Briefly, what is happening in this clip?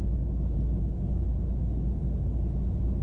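HO scale model train running along its track, heard from a camera riding on the train: a steady low rumble of wheels and motor with a low hum, and a couple of faint clicks from the rails.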